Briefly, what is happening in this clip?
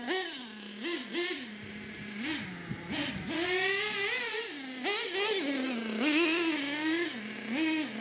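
Small nitro glow engine of the Mutilator RC car revving up and down again and again as it is driven.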